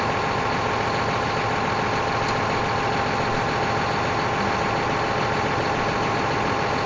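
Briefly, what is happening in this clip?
John Deere 6155R tractor's six-cylinder diesel engine idling steadily.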